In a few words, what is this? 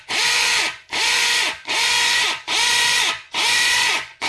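cordless drill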